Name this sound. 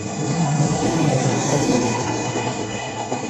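diesel train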